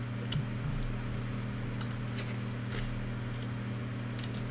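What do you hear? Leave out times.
Trading cards being handled: a few scattered soft clicks and taps.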